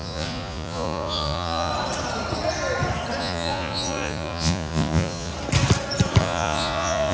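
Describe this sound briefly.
Volleyball game play in a large hall: the ball being struck and hitting the floor in sharp smacks scattered throughout, amid players' shouts and indistinct voices.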